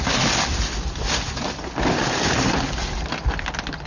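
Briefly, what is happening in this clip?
Black plastic stretch-wrap on a pallet being torn and pulled open by hand, crinkling and rustling in irregular bursts, with two sharp clicks along the way.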